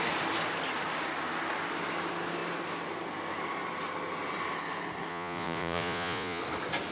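Komatsu PC400 hydraulic excavator with a demolition shear running steadily as it works the arm over concrete rubble, its diesel engine and hydraulics at work. A couple of sharp knocks come near the end.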